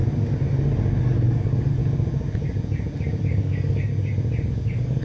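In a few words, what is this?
motorcycle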